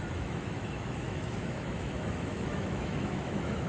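Steady low rumble of city background noise, traffic and wind, unbroken by any distinct event.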